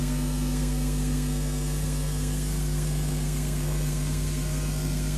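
Steady hiss with a low electrical hum, the noise floor of an old television soundtrack, with no other sound.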